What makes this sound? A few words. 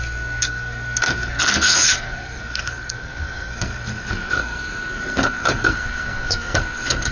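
air handler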